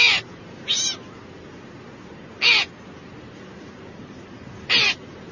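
Short, harsh animal calls over a steady background hiss: three loud ones about two and a half seconds apart, with a fainter one about a second in.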